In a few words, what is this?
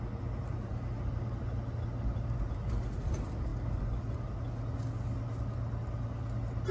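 truck horn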